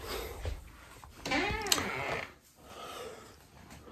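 A single faint, drawn-out whining cry, about a second long, that rises and then falls in pitch.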